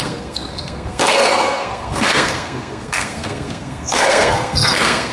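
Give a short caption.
Squash rally.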